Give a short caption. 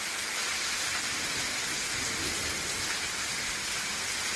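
Heavy rain pouring steadily onto the ground and surfaces during a storm.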